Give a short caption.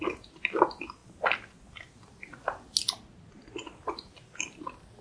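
Close-miked mouth sounds of a person chewing chocolate dessert: irregular wet, clicky chews and smacks, with a couple of brief pauses.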